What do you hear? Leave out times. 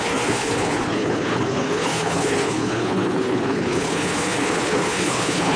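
Dirt-track modified race cars' V8 engines running at racing speed around the oval, several engine notes overlapping and rising and falling as the cars circle the track.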